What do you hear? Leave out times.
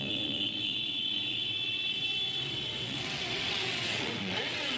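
A procession of motorcycles riding past, engines running and revving, several dropping in pitch as they go by. A steady high-pitched tone sounds over them.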